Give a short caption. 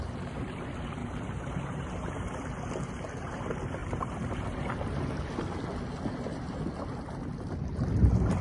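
Water sloshing and trickling as a pedal-drive fishing kayak moves off through the water and later passes close by again.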